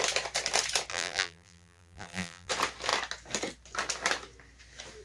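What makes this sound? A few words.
snack bag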